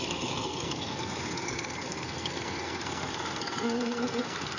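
Kubota DC105X combine harvester's diesel engine running steadily while the machine cuts rice in soft, muddy ground, with a short wavering call about four seconds in.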